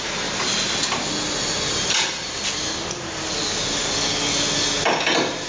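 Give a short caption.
Scattered metallic clicks and clinks of steel spanners and a nylock nut being handled and fitted onto a bolt.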